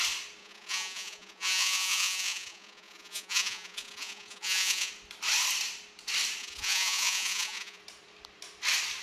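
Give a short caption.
Toy remote-control stunt car with mecanum-style wheels.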